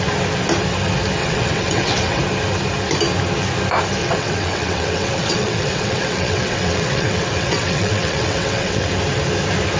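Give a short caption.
Potato pieces frying in oil with a steady sizzle, and a few sharp clicks of a utensil against the pan.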